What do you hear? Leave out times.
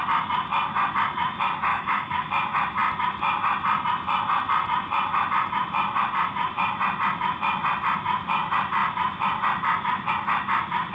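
Steam locomotive chuffing in a steady, even rhythm.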